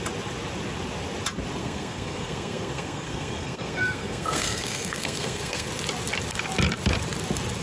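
Camp cooking sounds: pots and utensils being handled, with scattered clicks and knocks and two heavier thumps about six and a half seconds in, over a steady rushing hiss that grows brighter about halfway through.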